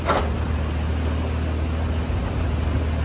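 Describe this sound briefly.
Bobcat E35 mini excavator's diesel engine running steadily.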